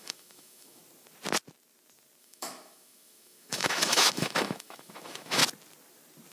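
Scattered sharp knocks and scuffs, a cluster of them about two-thirds of the way through: footsteps on a hard floor and handling of a hand-held recording device while walking through a house.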